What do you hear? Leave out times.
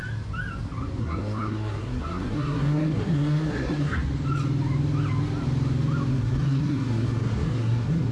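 Shih Tzu puppies, about three weeks old, whining and squeaking in many short high cries while being hand-fed, over a steady low hum.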